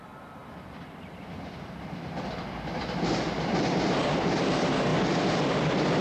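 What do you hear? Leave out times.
A train crossing a bridge overhead.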